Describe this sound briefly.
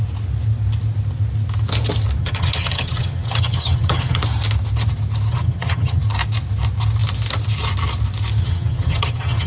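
Small scissors snipping through packing-tape-covered paper stickers, with the plastic sheet crinkling as it is turned and handled. A steady low hum runs underneath, and there are a few sharper clicks.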